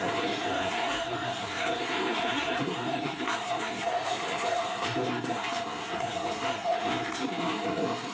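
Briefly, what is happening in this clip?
Loaded steel ladle cars rolling slowly past on rail, their wheels knocking over the rail joints. A steady high-pitched tone sounds over the rolling.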